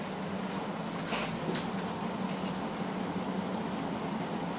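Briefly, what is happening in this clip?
Cabin noise inside a KiHa 185-series diesel railcar on the move.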